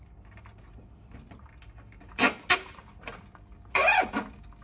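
Nylon cable ties being pulled tight through their ratchets: two short sharp zips about two and a half seconds in, then a longer, louder buzzing zip about four seconds in.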